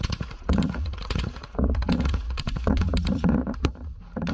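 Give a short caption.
Rifle fire at close range.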